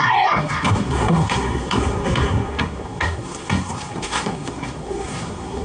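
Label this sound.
footsteps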